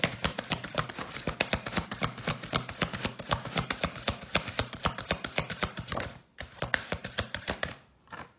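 A deck of tarot cards being shuffled by hand: a fast run of light card clicks that stops about six seconds in, followed by a few single taps as the cards are settled.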